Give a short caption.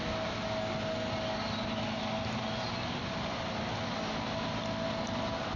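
Steady rush of flowing stream water close to the microphone, an even hiss with no change in level.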